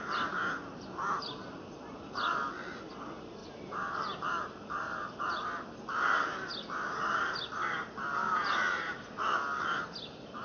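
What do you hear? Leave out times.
Birds calling: a dense run of overlapping harsh cawing calls, crow-like, with short high chirps of small songbirds throughout.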